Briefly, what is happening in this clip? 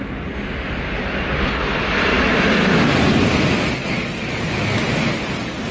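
700 series Shinkansen passing through a station at speed without stopping.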